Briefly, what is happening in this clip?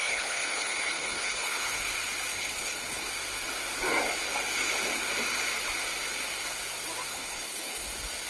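Sea surf washing against the rocks.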